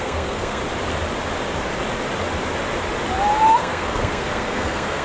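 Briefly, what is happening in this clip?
Steady hiss of rain.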